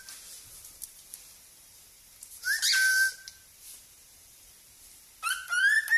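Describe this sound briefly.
Cockatiel singing. It gives two short rising whistles.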